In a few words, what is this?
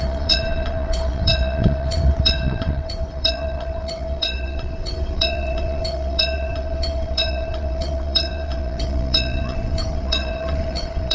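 crossing bell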